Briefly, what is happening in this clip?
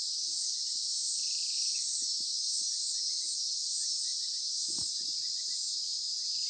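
Dense, steady, high-pitched chorus of insects with a fine pulsing texture.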